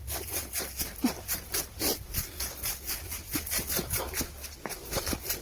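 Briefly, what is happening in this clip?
Footsteps crunching and rustling through dry fallen leaves on a forest trail, a rapid run of crackly steps.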